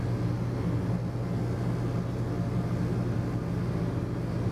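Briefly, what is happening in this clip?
Electric dog grooming clippers fitted with a guard comb, running with a steady hum as they are pushed forward and back through the hair on a small dog's face.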